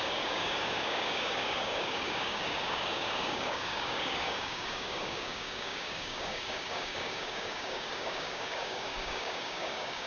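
Air blower blasting through a flexible hose onto a mounted duck's feathers: a steady rushing of air that eases slightly about four and a half seconds in. The blast fluffs up and dries the down feathers so they are not matted down.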